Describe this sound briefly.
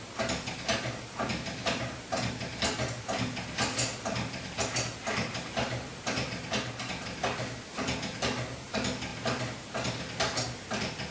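Wooden grasshopper escapement of a kinetic sculpture ticking, a steady, even run of dry clicks as the escape wheel is let through tooth by tooth.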